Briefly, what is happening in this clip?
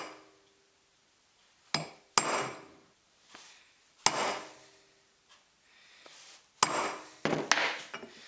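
Hammer striking a steel punch against an aluminum cylinder head, peening the metal around a heli-coil in the spark plug hole so it pinches the coil and stops it turning.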